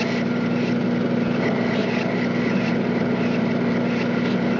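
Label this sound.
machinery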